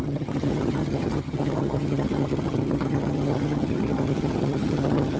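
Strong wind buffeting the microphone, a loud steady low rumble, over waves breaking on a beach.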